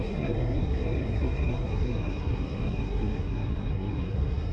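WDG4 diesel locomotive's engine running steadily beside the platform: a deep rumble topped by a high, steady whine that rises slightly near the end.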